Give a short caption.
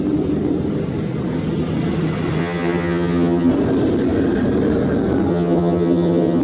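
Mirage 2000-5 fighter's single M53 turbofan running loud and steady as the jet flies away.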